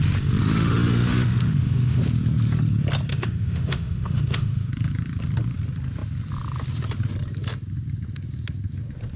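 Small pit bike engines idling steadily, with a cow mooing once about half a second in, and a few light clicks and rustles.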